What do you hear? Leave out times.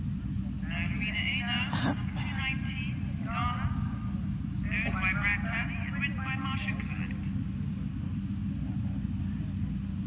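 A steady low rumble runs throughout.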